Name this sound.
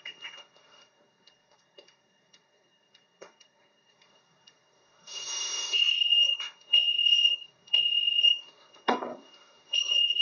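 fire alarm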